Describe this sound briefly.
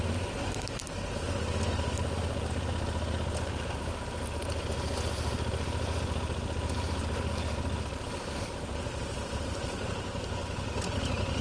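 Motorcycle engine running at low road speed, heard from the bike's own camera with wind and road noise; the engine note shifts a few times as the rider changes speed.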